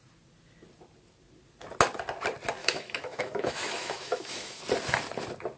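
Rummaging through makeup tools: a rapid run of clicks and clatters of small hard objects being handled, starting about one and a half seconds in after a quiet start.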